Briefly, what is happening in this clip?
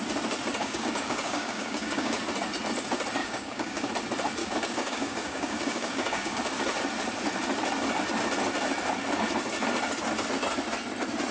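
Pakistan Railways passenger express passing close by at a modest speed.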